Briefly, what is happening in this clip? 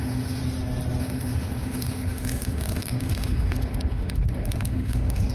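Grass and weed stems rustling and crackling as a hand works through a lawn among hairy bittercress plants.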